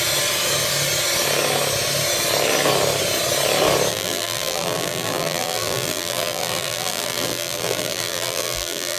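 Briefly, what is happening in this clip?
Electric hand mixer running steadily, its beaters whirring through thick cake batter to beat it lump-free. A steady motor whine.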